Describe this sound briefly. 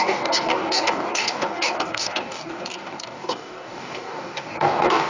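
Metal clicks and clinks from a steering knuckle spreader being handled and worked in a steering knuckle's pinch slot.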